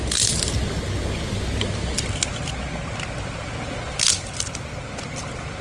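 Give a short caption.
Irregular sharp clicks and knocks of close-up handling, a dozen or so scattered through, over a steady low hush of flowing river water.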